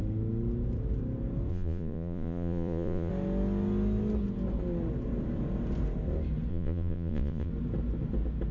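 Car engine heard from inside the cabin, accelerating with a rising pitch for about four seconds, then dropping as the manual gearbox is shifted up, after which it runs on steadily with road and tyre noise.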